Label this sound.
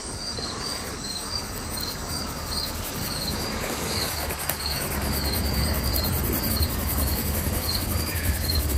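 pencil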